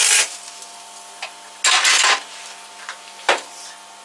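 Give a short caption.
Stick (arc) welder on steel.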